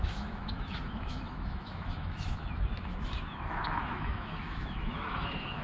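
Wind buffeting the microphone and water lapping against the hull of a fishing boat, with scattered small clicks and knocks. A brief soft splash-like hiss comes about four seconds in, and a fainter one a second later.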